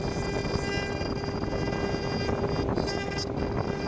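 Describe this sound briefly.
CNC router spindle running with a steady high whine while its fine carving bit cuts into wood, a rough grinding noise under the whine.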